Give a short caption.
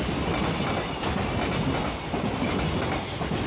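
EF210 'Momotaro' electric locomotive and a long rake of container wagons passing close by, the wheels clacking rhythmically over the rail joints.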